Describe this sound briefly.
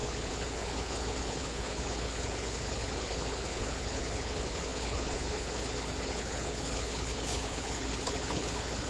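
A steady fan-like hum in the workshop, with a few faint small clicks and taps from handling a circuit board and soldering iron.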